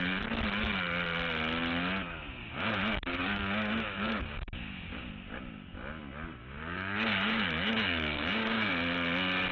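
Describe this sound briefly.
125cc two-stroke motocross bike engine ridden hard: the pitch climbs as it revs out and drops off again and again on shifts and off the throttle, heard from the rider's helmet camera.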